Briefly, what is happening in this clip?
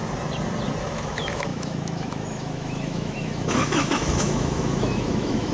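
Vehicle engine idling steadily, a low hum.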